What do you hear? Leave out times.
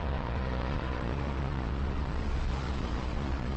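Continuous wind and road noise from a Honda Odyssey minivan driving on a city street, picked up by a camera on its roof: tyre and engine rumble with surrounding traffic.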